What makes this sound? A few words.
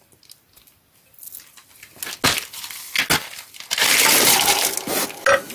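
metal tools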